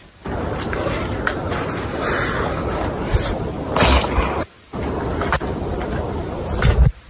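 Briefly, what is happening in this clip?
An axe striking and splitting firewood rounds on a chopping block: several sharp cracking blows.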